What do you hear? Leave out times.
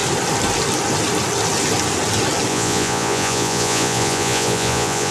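Fried tempe strips, green chili and shallots sizzling steadily in hot oil in a wok as they are stir-fried.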